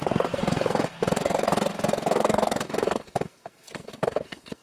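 Pneumatic sand rammer hammering rapidly as it packs foundry sand into a wooden molding flask. It runs in two bursts, with a short break about a second in, and stops after about three seconds. A few light knocks follow.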